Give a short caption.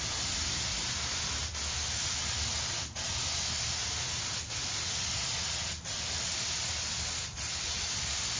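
Compressed-air paint spray gun run at low working pressure, giving a steady hiss of air and paint. The hiss is broken by many brief stops as the trigger is let off between passes.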